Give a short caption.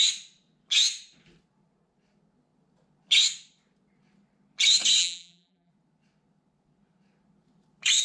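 Green-cheeked conure screaming.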